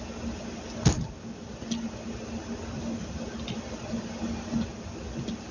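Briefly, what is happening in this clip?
A steady low mechanical hum under rain tapping on the vehicle's windshield and body.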